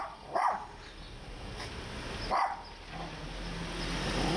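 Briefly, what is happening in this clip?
A dog barking repeatedly.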